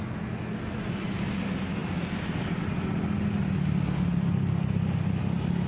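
Boeing 777-300ER's GE90-115B turbofan engines running at taxi power as the jet taxis, a steady jet rumble with a low hum that grows a little louder.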